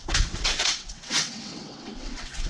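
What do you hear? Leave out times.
Footsteps scuffing and crunching over a littered floor, irregular and uneven.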